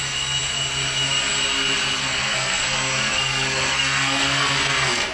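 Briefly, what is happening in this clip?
Brushless electric motors and propellers of a homemade MultiWii multirotor running in flight.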